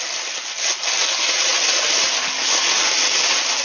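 Thin plastic bag crinkling and rustling as it is pulled open and peeled off a piece of raw pork by hand.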